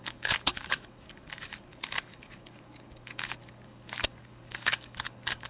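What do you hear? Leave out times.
A 3x3 Rubik's Cube being turned by hand, its plastic layers clicking in irregular runs of sharp clicks, over a steady low hum.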